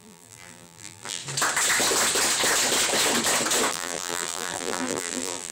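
Audience applauding: a dense run of hand claps that starts about a second in and stops just before the end.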